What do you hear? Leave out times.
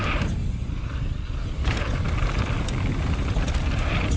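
Mountain bike riding fast down a dirt and loose-stone trail, heard on a rider-mounted camera: steady wind buffeting and tyre rumble.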